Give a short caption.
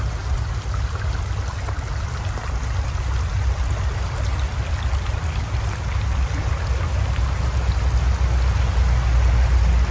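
Floodwater rushing down a swollen woodland creek: a steady, loud rushing noise with a deep low rumble underneath.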